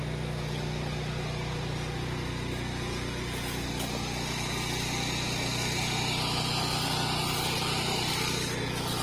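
Mini excavator's diesel engine running steadily at a constant speed.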